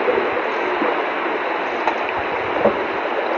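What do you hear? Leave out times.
Steady rushing of flowing river water, an even hiss with no pitch, with a few faint clicks.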